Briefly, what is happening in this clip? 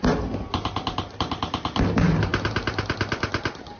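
Machine-gun fire: long automatic bursts of rapid shots, one run after another.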